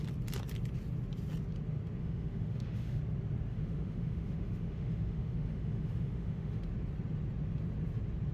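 Foil trading card pack wrapper crinkling as it is torn open and the cards are pulled out, mostly in the first second, with a few lighter rustles a couple of seconds later. A steady low hum runs underneath.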